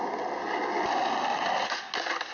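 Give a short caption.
Skateboard wheels rolling over concrete and asphalt, broken by sharp clacks of the board popping and landing, and the grinding scrape of trucks on a concrete ledge.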